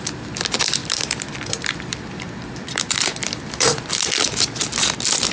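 Foil trading-card pack wrapper crinkling as it is handled and torn open, in several short, sharp bursts of crackle.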